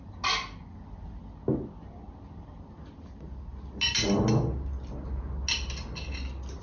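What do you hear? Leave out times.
Table being set: ceramic plates set down on a cloth-covered table and metal knives and forks laid on them, a run of short, sharp clinks of metal on china.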